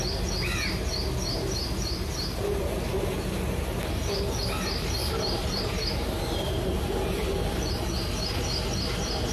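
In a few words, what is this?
chirping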